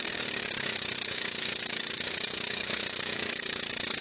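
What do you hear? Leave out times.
Air-over-hydraulic pump of a 20-ton shop press running with a rapid, even pulsing as the ram presses a spherical bushing into an aluminium rear upright.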